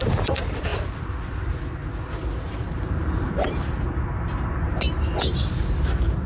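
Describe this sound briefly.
Steady low wind rumble on the microphone.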